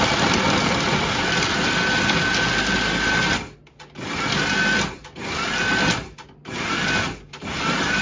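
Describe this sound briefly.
Small electric food processor chopping ham.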